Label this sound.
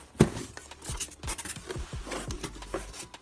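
scissors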